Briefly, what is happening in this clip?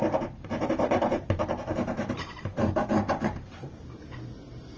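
Pencil shading on drawing paper.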